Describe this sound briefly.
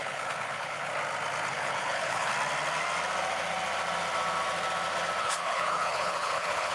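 Front-loader tractor's diesel engine running steadily while it pushes chopped corn on a silage pile.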